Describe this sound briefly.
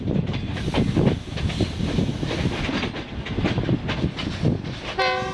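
A diesel-electric passenger train passing close by, hauled by a GEU-20 locomotive, with a constant rumble.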